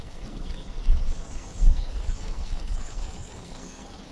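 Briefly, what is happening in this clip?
A garden water fountain trickling and splashing steadily.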